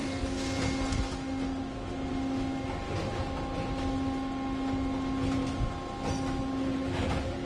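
Workshop machinery running with a steady hum and scattered clicks and rattles.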